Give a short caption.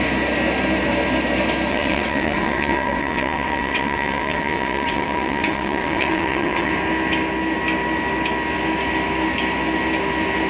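Old belt-driven flour mill powered by a stationary diesel engine, running steadily: a continuous mechanical din with a steady high whine and a stream of short irregular clicks from the belts, pulleys and grinder.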